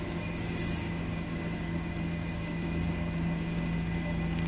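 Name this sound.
hum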